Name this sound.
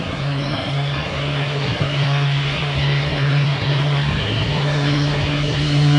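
turboprop aircraft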